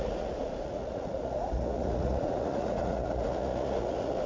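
Small waves washing onto a sandy beach, a steady rush, with wind buffeting the microphone.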